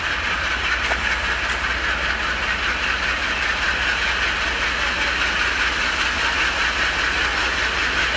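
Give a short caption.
Diesel locomotive hauling passenger coaches as it approaches slowly, its engine running with a steady hiss and a faint clatter of wheels on rail joints.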